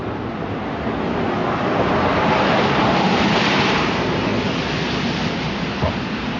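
A vehicle passing on the wet road, its tyre hiss swelling up to a peak about halfway through and then fading away.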